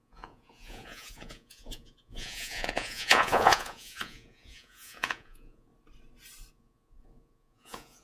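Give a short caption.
Pages of a hardcover picture book being handled and turned.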